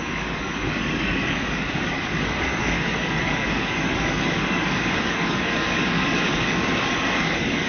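Motorcycle running at a steady cruising speed, its engine and the rush of wind and road noise holding even throughout.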